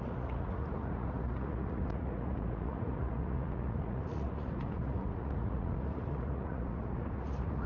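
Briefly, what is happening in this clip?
Steady wind rumble on the microphone and water moving past a kayak's hull as it travels.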